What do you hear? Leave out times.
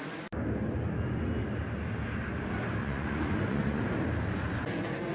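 Military jet aircraft flying overhead in formation, a loud steady jet roar.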